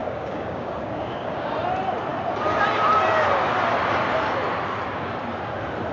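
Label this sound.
crowd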